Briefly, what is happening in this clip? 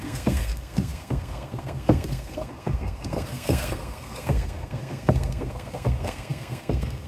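Water lapping and slapping against the plastic hull of a pedal kayak under way, in short irregular splashes, with wind rumbling on the microphone.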